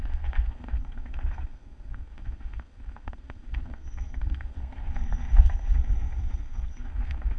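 Mountain bike riding fast down dirt singletrack: wind buffeting the handlebar-mounted camera's microphone with a continuous low rumble, and the bike rattling and clattering over the rough trail.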